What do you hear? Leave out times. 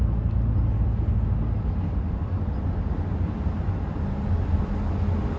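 Steady low rumble of a car driving, heard from inside the cabin, with road and wind noise.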